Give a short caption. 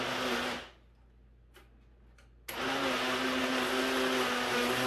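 Countertop blender chopping green chilies, garlic and oil.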